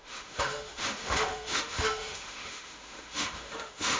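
Irregular metallic clanks and knocks, about six, each ringing briefly: metal tools striking a tractor wheel rim while the tire is worked off with tire irons.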